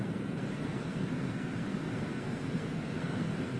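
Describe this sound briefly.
Airliner cabin noise during the descent to land: a steady drone of engine and air noise heard inside the cabin, strongest low down and unchanging throughout.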